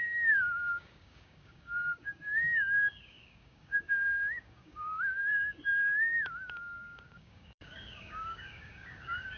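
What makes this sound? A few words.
whistling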